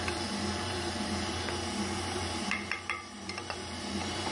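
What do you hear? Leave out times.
Electric stand mixer running steadily with a wire whisk, beating eggs and sugar into a pale foam for a sponge-cake batter, with a regular pulse as the whisk turns.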